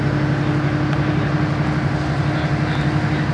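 First-generation Mercedes-Benz Citaro city bus heard from inside the passenger cabin: its diesel engine running with a steady low drone and a faint higher hum.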